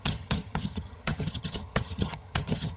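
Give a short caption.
Writing sound: a pen or chalk-like tool scratching out quick strokes.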